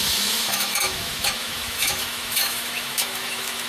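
Caulking gun clicking as its trigger is squeezed to push fireplace mortar out of the tube: five sharp clicks, about one every half second.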